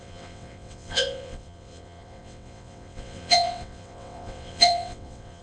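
A ceramic dinner plate clinking three times as small hand-rolled meatballs are set down on it: three short, ringing clinks, one about a second in and two more a second or so apart later on.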